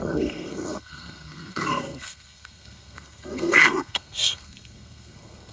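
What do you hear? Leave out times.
A dog growling in four short bursts.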